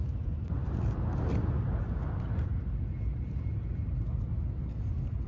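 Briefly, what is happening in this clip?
Steady low rumble of a Shinkansen bullet train's passenger cabin in motion.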